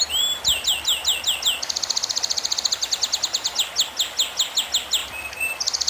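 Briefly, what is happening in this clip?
A songbird singing continuously.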